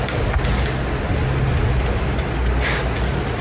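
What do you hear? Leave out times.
Scissors snipping through folded colour paper in short, scattered cuts, over a steady low hum.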